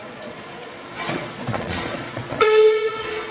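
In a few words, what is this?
steam whistle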